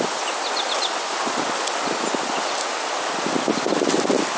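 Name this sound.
songbird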